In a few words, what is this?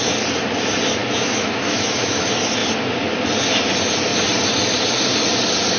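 airbrush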